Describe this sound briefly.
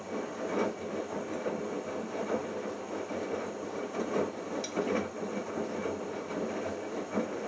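Bosch Logixx WAS32461 washing machine in its main wash: the drum turning and tumbling a small wet load of shirts, a steady churning with irregular soft knocks.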